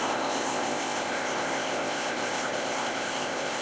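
A 48-inch Webster Bennett vertical turret lathe running under power with its turret ram power-feeding downward: a steady, even whir of the machine's motors and drives with a faint steady whine.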